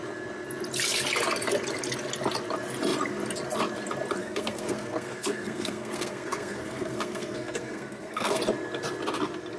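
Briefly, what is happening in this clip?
Slow juicer running on carrot, green apple and cucumber: a steady motor hum with frequent sharp cracks as the pieces are crushed, and juice running out.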